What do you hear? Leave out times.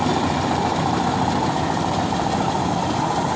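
Marksan K-BOS Mudmaster MS-1200 tracked rice combine harvester running: a loud, steady mechanical drone of engine and machinery.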